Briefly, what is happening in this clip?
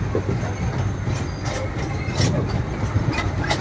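Amusement-park toy train running along its track, heard from on board: a steady low rumble with scattered sharp clicks from the wheels and cars.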